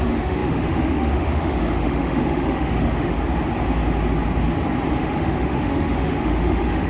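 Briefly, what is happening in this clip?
A steady low rumble of background noise with a faint hum, unchanging throughout.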